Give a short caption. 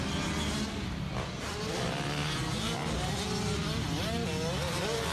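Several motocross dirt bikes being ridden around a dirt track, their engines revving up and easing off over and over as the riders accelerate out of turns and over jumps.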